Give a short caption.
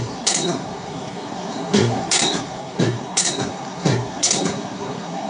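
Laser hair-removal handpiece firing pulses.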